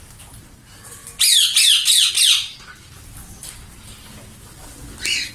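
Indian ringneck parakeet screeching: a rapid run of about five harsh calls, each falling in pitch, then one more call near the end.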